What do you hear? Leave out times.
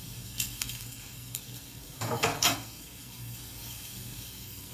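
Steel spoon scraping and clinking against a kadai while whole spices are stirred to lightly roast them.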